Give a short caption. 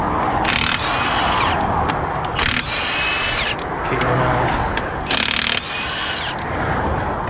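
Impact wrench undoing a lorry's half-shaft bolts at the rear wheel hub, hammering in repeated short bursts. Under it runs a steady low rumble of passing motorway traffic.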